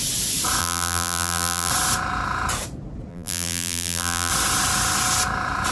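Airbrush spraying white paint in two bursts of hissing air, each about two seconds long, with a short pause between them. These are the small highlight dots on painted bubbles. A steady hum sets in partway through each burst.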